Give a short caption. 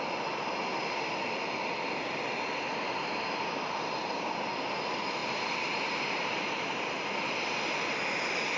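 Fighter jet engines running at taxi power.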